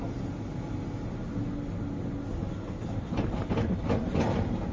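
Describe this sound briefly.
Diesel engine of a Sumitomo 490 excavator running steadily, heard from inside its cab, as the bucket digs.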